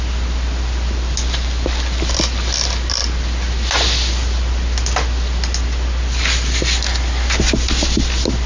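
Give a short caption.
Scattered, irregular clicks of a computer mouse and keyboard, some coming in quick clusters, over a steady low hum.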